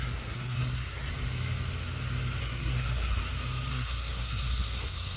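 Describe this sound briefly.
Lawn mower engine running steadily, a low even drone with no change in pitch.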